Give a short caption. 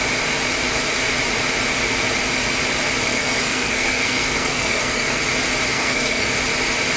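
Hot air rework station blowing steadily, a smooth hiss with a faint high whine, as it heats a part to desolder it from a logic board.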